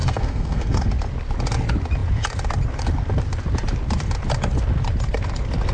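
Mountain bike rolling fast down a dirt singletrack, heard from the bike itself: a steady low rumble of tyres on the ground and wind, with frequent sharp clicks and rattles from the bike over stones and roots.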